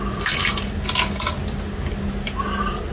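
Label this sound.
pouring water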